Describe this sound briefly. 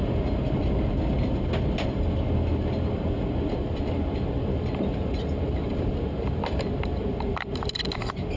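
Drag race car moving slowly, heard from inside the cockpit: a steady low rumble that slowly fades, with scattered clicks and rattles.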